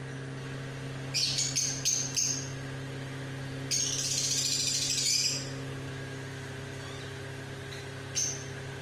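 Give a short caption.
Dense, rapid chirping and chattering of many small caged parrots.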